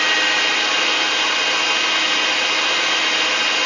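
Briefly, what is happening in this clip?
Vintage 1960s Philips HR1170 stand food mixer running, its electric motor giving a steady whine as the twin beaters turn through the mixture in the bowl.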